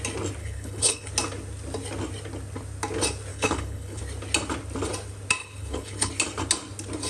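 A metal spoon stirring and scraping spiced masala frying in a pressure cooker pot, with irregular clinks against the metal over a low steady hum.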